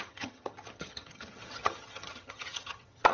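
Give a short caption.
Packaging of a new dial indicator being unpacked: the cardboard box is opened with a sharp scrape and rustle of card.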